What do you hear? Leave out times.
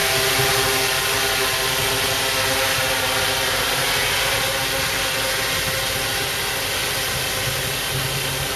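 Yuneec Typhoon Q500 4K quadcopter hovering, its four propellers making a steady buzzing hum. The pitch wavers slightly as the motors adjust.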